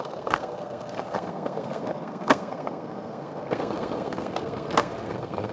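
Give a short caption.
Skateboard doing flatground tricks on asphalt.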